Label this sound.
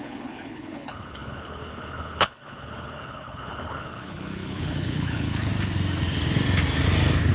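gunshot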